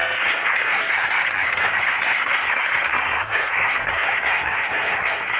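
A large audience applauding: dense, steady clapping that starts abruptly right at the beginning.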